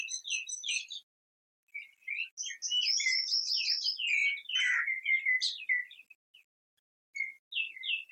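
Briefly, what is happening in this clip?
Birds chirping and singing in short, high twittering and trilling phrases, with brief pauses between them.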